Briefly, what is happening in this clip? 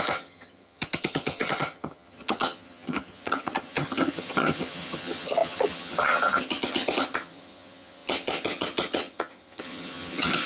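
Wooden mallet striking a chisel handle in quick runs of sharp taps, with short pauses between runs, as the chisel chops square mortises into a wooden board.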